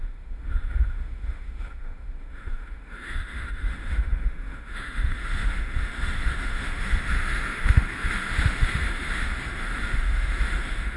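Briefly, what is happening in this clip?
A snowboard sliding and carving down packed snow.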